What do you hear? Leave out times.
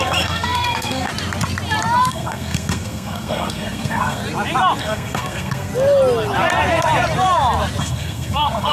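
Volleyball players calling and shouting to each other during a rally on grass, with several sharp slaps of hands striking the volleyball scattered through it.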